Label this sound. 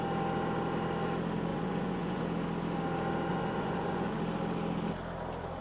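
engine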